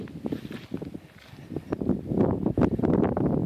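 Footsteps crunching and brushing through dry grass and sagebrush: an irregular run of rustles and crackles that grows louder about halfway through.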